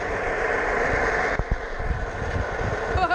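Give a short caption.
Office chair casters rolling fast over asphalt while the chair is towed behind a golf cart: a loud, steady rolling noise.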